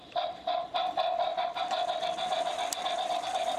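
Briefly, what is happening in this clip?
O gauge model train running on curved track, with a long, steady, high whistling tone.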